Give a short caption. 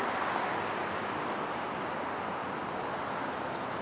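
Steady road traffic noise, an even rush of passing cars.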